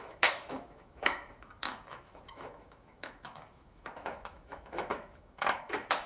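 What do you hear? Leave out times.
Corrugated iron roofing sheet being cut by hand with snips: irregular sharp metallic crunches, one snip at a time.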